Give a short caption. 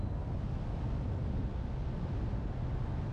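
Radio-controlled model airplane's motor and propeller running steadily, heard from the on-board camera with wind rushing over the microphone.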